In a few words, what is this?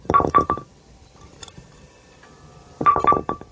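bowling pin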